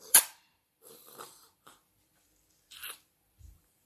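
A sharp knock or slap about a third of a second in, followed by a few softer scuffs and a dull low thump near the end, like hands on a wooden panel or on the phone.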